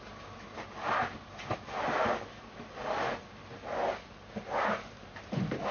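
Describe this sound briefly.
Cloth-wrapped floor squeegee pushed over the floor in strokes.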